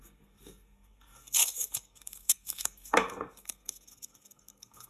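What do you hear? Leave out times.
Masking tape being pulled off the roll, torn and pressed onto a clear plastic turntable dust cover.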